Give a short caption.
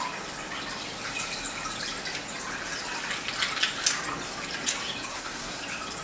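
Soft scattered clicks and light rustles of small miniature pieces being set by hand into loose soil, over a steady hiss.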